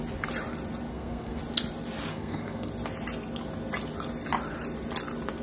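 A person chewing a mouthful of street tacos close to the microphone, with irregular short, sharp mouth clicks over a faint steady hum.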